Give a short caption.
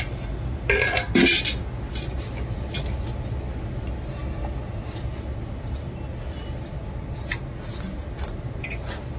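Flour and water being mixed by hand in a stainless steel bowl.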